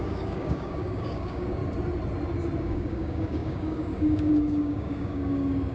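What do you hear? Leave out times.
MTR M-train electric multiple unit running, heard from inside the carriage: a steady rumble of wheels and motors.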